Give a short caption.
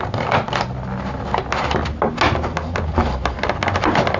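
Irregular clicks, taps and scrapes of a blunt knife and fingers working in a clear plastic blister tray, sawing through a rubber band that ties down a toy figure.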